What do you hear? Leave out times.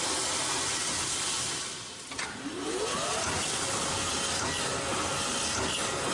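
Full automatic wire mesh panel welding machine running, its line wires feeding from coils through straightening rollers, with constant irregular clicks and knocks over a steady whine and hiss.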